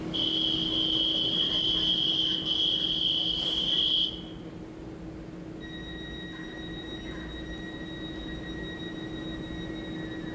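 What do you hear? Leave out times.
Taiwan Railway EMU3000 express train standing at the platform with its equipment humming steadily.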